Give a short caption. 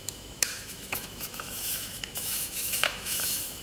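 Sheet of paper being handled and folded by hand.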